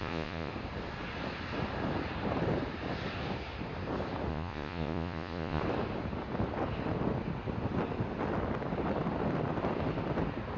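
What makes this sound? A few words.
jet engine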